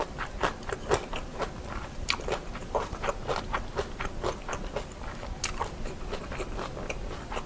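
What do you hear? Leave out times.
Close-miked eating sounds: slurping and chewing japchae glass noodles with wet mouth smacks, and crunchy bites of pickled cucumber.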